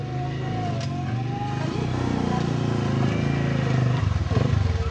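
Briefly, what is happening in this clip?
Motorcycle engine running and revving, its pitch rising and falling repeatedly with the throttle.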